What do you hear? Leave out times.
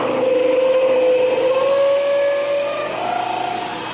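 Drill bit in a tailstock drill chuck boring into a pen blank spinning on a wood lathe, widening the hole, with a loud, high-pitched whine: an awful noise.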